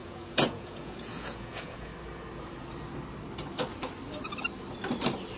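Metal clanks and knocks from a bench vise and the steel rod clamped in it as the vise handle is worked: one loud clank about half a second in, then several lighter knocks.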